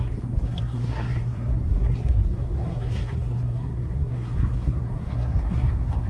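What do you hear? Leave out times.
Small waves lapping softly at the shoreline.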